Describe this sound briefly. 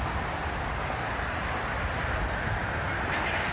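Jet airliner engines rumbling across the airfield, a steady low roar with no clear rise or fall.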